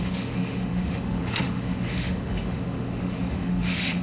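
Steady low hum under a few light clicks and taps, the sharpest about one and a half seconds in, with a brief rustle near the end.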